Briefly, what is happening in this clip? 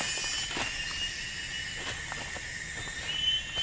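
Tropical forest ambience: insects keep up a steady high-pitched trilling with repeated short chirps, while footsteps rustle through dry leaf litter.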